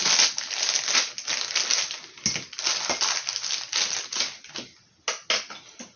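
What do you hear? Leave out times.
Plastic toy parts being handled and snapped together, with scattered clicks and knocks.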